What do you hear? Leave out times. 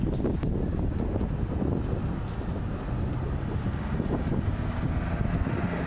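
Strong wind rushing and buffeting the microphone in a sandstorm, a constant loud low rumble, with vehicle engine noise from a garbage truck and traffic underneath it.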